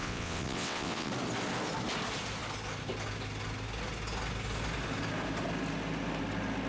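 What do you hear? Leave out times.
Doosan DX55W wheeled mini excavator working, its diesel engine running steadily. Brick and concrete rubble crashes and clatters in bursts as the bucket dumps loads into a steel dump-truck bed and digs through demolition debris.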